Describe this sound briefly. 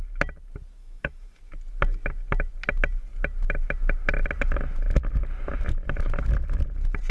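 Downhill mountain bike clattering and rattling over rough trail, with a steady low rumble from the ride beneath the rapid knocks.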